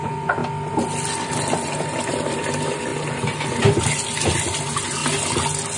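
Tap water starts running about half a second in, pouring onto cubed beef in a stainless steel bowl while a hand rubs and turns the wet meat. A few louder splashes and knocks come as the pieces are worked.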